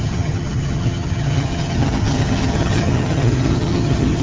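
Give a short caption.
Norfolk Southern manifest freight train passing at a grade crossing: a mid-train diesel locomotive goes by with a steady, loud low engine drone over the noise of the rolling freight cars.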